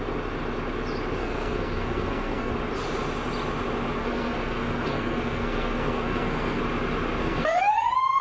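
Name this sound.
siren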